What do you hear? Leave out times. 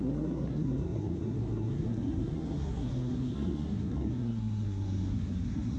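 Can-Am Outlander XMR 1000's V-twin engine running through an aftermarket Big Gun exhaust at a moderate, steady throttle on a mud trail.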